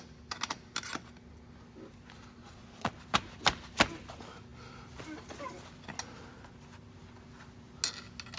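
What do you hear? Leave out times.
Sharp metal clicks and taps of hand tools on the splined input shaft of a heavy truck's power divider: a few scattered ones.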